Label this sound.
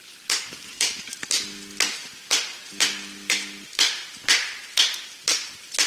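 wood chopping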